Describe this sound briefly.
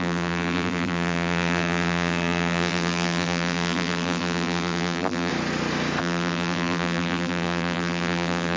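Lawn tractor's 14 hp Kohler single-cylinder OHV engine running steadily at a constant throttle, pulling the tractor as its rear tyres spin on ice and frozen hail.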